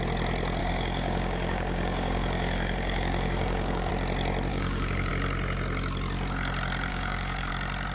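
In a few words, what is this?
tractor engine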